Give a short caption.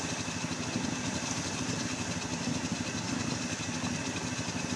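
Yamaha Grizzly 700 ATV's single-cylinder engine running through an aftermarket Audio Pipe exhaust. The engine runs continuously.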